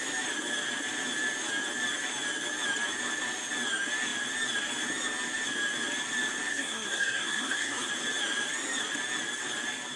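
Electric stand mixer running steadily, its motor whining at a constant speed as the hook kneads a stiff dough in a stainless steel bowl. The motor sound stops abruptly near the end.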